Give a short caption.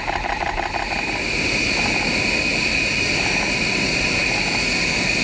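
F-35B jet engine running in short-takeoff/vertical-landing mode with the lift fan engaged, giving a loud, steady high whine.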